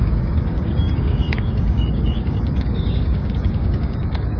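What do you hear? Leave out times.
Steady road traffic noise.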